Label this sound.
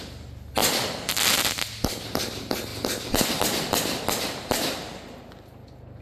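fireworks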